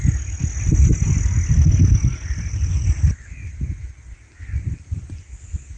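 Outdoor field ambience with wind buffeting the microphone in irregular gusts, over a steady high-pitched whine. About three seconds in, both cut off suddenly and the sound turns to a quieter, calmer background with faint small ticks.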